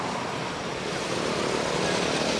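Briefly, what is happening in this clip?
Steady rushing outdoor background noise with no distinct event, with a few faint, brief high-pitched tones now and then.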